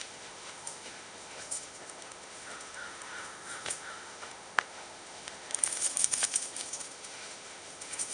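Footsteps crunching on a thin layer of fresh snow over pavement, in scattered steps that bunch up about five and a half to six and a half seconds in, with a single sharp click about four and a half seconds in.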